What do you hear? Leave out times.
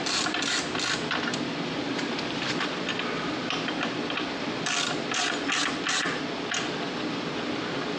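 Hand socket ratchet clicking in quick back-and-forth strokes as the clutch pressure plate bolts are run down onto the flywheel, in three spells of ratcheting with pauses between.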